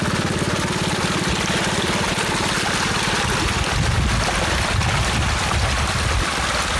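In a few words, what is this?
flowing water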